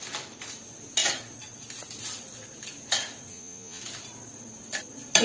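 Dried red chillies dropped by hand into a steel mixer-grinder jar: three short, sharp ticks about two seconds apart, with faint rustling between them.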